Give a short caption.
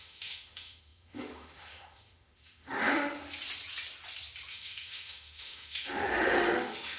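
Water poured from a plastic basin over a dog's back, splashing off its coat onto a tiled floor, in several pours with short pauses between them, and a few louder bursts.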